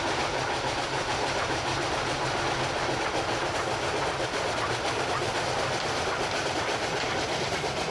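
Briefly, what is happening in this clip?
Steam locomotive 423.0145, a ČSD class 423 tank engine, working a goods train: a dense steam exhaust with the clatter of wheels and wagons.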